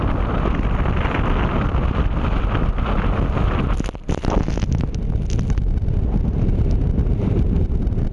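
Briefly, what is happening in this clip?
Strong wind buffeting the microphone in a steady low rumble.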